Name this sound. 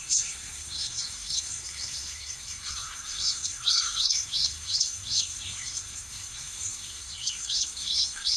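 bird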